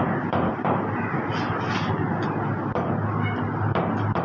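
Meat cleaver chopping mutton on a wooden chopping block: about seven sharp chops at uneven spacing, three close together early on and a quick cluster near the end, over a steady background noise with a low hum that comes in a little past halfway.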